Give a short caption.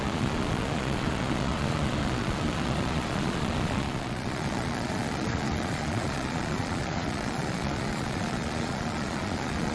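Steady, loud rushing of falling or fast-running mountain water, an even noise with no breaks.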